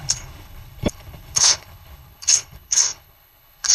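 Casino chips clicking against each other as a hand picks the losing bets up off the craps layout: about six sharp clicks at uneven intervals.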